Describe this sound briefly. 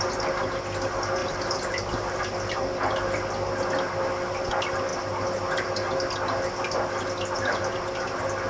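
Aquarium water running steadily with small bubbly crackles, over a steady motor hum.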